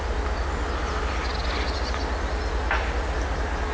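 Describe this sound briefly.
Distant pair of TEP70 passenger diesel locomotives approaching with a train, a low rumble that slowly grows louder.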